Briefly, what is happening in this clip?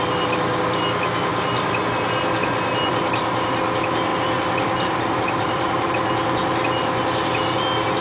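Dump truck's diesel engine running steadily as the truck rolls slowly along, a constant drone with a few steady tones over it.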